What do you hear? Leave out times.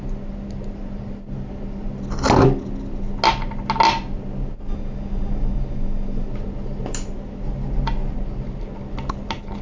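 A plastic spoon and small plastic bowl being handled while slime is mixed: scattered clicks and knocks with some soft scraping.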